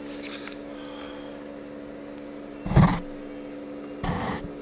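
Steady low hum of a few even tones, with a short loud sound about three seconds in and a shorter, weaker pulsing sound just over a second later.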